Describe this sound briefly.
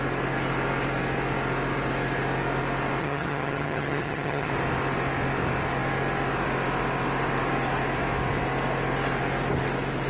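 Steady background hum.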